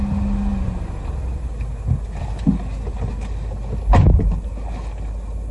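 A passenger getting into a car: a click at the start, small knocks and rustling, then the passenger door shut with a thud about four seconds in, over the steady low rumble of the idling car. A steady hum stops about half a second in.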